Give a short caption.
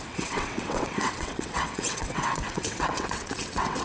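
Hoofbeats of a ridden Tennessee Walking Horse gelding on a gravel drive: a quick, steady run of clops.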